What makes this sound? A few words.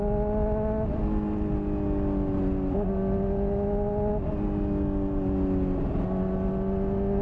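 motorcycle engine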